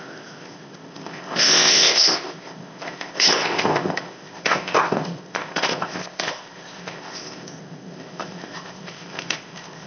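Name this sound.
scrap metal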